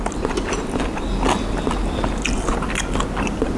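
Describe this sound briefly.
Close-miked chewing of a mouthful of spicy Thai papaya salad with rice vermicelli noodles: wet chewing and biting with many short sharp clicks throughout.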